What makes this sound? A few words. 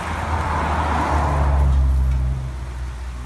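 motor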